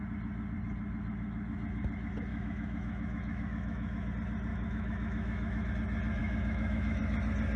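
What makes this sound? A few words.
truck engine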